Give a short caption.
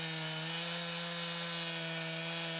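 Makita 7300P two-stroke chainsaw with a Stihl RS chain on a 20-inch bar, cutting through a large beech log at full throttle. The engine note sags and recovers several times as the chain bites into the wood.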